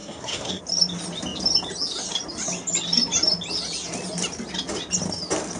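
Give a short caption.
Masked finches in a wire cage calling with many short, high chirps.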